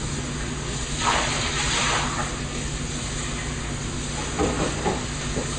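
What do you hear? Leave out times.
Water running and splashing in a kitchen sink as a pizza pan is washed by hand.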